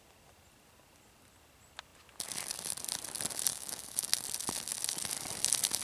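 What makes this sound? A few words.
campfire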